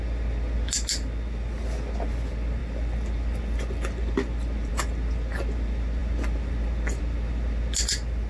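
Dog-training clicker sounding twice, each a sharp double click (press and release), about half a second in and again about seven and a half seconds in, marking the moment the dog rests its chin in the hand; a few faint ticks and a soft knock fall in between.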